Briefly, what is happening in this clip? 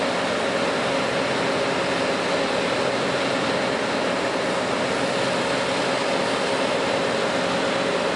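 Diesel power packs of a self-propelled modular transporter (SPMT) running steadily, carrying a 180-tonne load, with a hum and a faint high whine.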